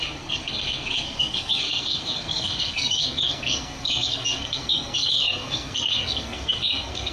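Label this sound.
chicks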